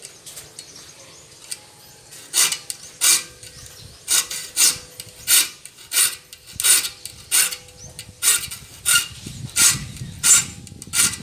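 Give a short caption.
A small hand file rasping across the teeth of a handsaw held in a metal vise, sharpening the blade.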